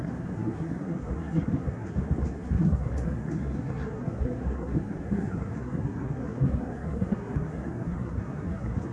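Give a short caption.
Airliner cabin noise in flight: a steady low rumble with uneven surges.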